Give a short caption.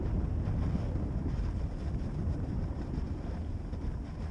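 Wind buffeting the microphone as a steady low rush during a fast downhill slide on snow.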